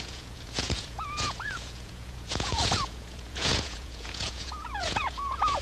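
Heavy footsteps crunching on dirt, with short chirping bird calls in between, several of them bunched near the end.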